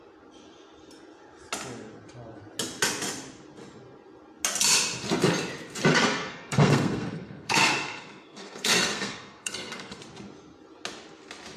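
A hammer striking a welded square steel-tube frame: about a dozen separate metallic blows, each ringing briefly, the heaviest in the middle, followed by a few lighter knocks and clanks as the frame is moved.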